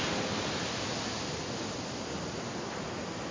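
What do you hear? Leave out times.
Ocean surf breaking and washing up a sand beach in a steady, continuous rush.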